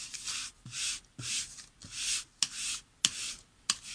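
A nearly dry distress ink pad rubbed back and forth along the edge of a sheet of ledger paper to age it: about six short hissing rubs, with a few light clicks in the second half.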